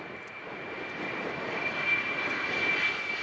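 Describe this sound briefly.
Airbus A330-300's General Electric CF6-80 turbofan engines spooling up to take-off thrust.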